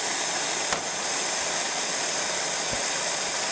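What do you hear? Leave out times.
Hand-held gas torch burning with a steady hiss as its flame heats a brass pump shaft sleeve, expanding it so it can be sweated onto the shaft.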